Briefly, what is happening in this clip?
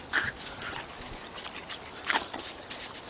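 Young Bernese mountain dog rolling and scrambling in crusty snow: scattered short crunching and scuffing sounds.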